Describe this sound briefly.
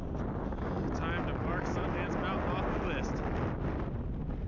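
Wind buffeting the microphone on an exposed mountain summit.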